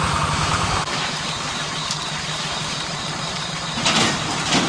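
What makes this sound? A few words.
vehicle engine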